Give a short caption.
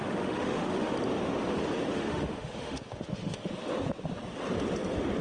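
Sea surf breaking and washing over shoreline rocks, with wind buffeting the microphone.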